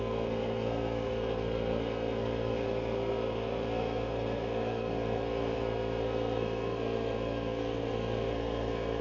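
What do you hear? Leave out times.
Central Pneumatic 2.5 horsepower, 10-gallon oil-lubricated air compressor with a direct-drive induction motor running steadily, its pump filling the tank as the pressure climbs.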